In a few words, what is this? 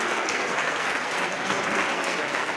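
applause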